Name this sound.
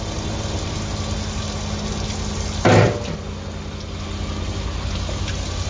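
water tap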